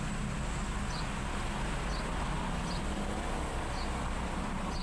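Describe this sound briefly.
Car engine and road hum heard from inside the cabin while driving slowly.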